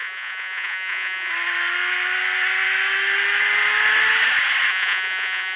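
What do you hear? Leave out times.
Onboard sport motorcycle at track speed, with heavy wind rush over the camera covering the engine.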